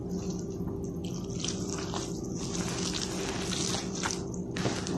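Hands kneading and mixing kısır, soaked bulgur with drained canned tomatoes and herbs, in a plastic bowl: faint, uneven wet squishing and crackling, over a faint steady hum.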